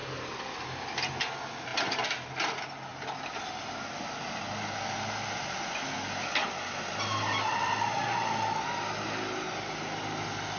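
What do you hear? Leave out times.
Kobelco hydraulic excavator's diesel engine running steadily under load while it digs.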